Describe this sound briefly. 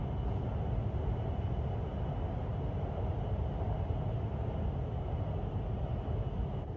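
Guangzhou Metro Line 22 train running, heard from inside the carriage: a steady, loud low rumble.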